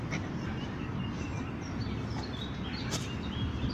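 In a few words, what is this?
bird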